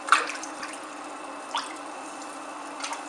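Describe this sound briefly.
Steady low hum of a running aquarium with four short water drips or plops on top.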